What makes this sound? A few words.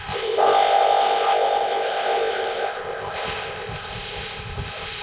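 steam whistle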